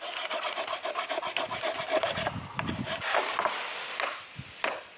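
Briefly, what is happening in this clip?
A length of bamboo being worked by hand.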